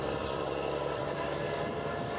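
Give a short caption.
Volvo FH 500 truck's diesel engine running steadily.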